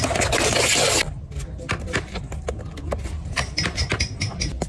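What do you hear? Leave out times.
Handwork sounds.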